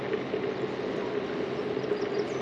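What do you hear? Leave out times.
Steady rush of river water flowing over shallow rocks.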